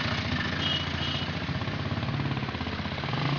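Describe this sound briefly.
A vehicle engine idling with a fast, even pulse, heard from the vehicle's roof.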